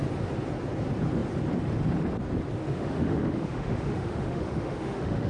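Steady, uneven low rumble of wind buffeting the microphone, mixed with the wash of choppy harbour water.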